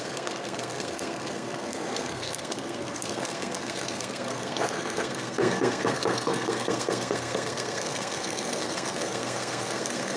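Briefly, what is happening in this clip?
Peppered sardine sauce simmering in a stainless steel pot, a steady bubbling.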